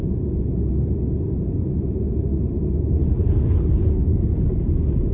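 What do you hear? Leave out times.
Cabin noise of a Boeing 767-300 landing.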